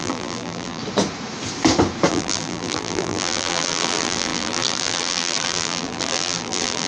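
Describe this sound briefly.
A cardboard shipping box being opened by hand: a few knocks and thumps as the flaps are pulled back.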